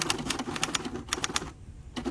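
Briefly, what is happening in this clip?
A 1964 Hermes Ambassador manual typewriter being typed on.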